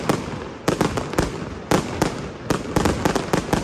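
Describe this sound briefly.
Aerial fireworks display.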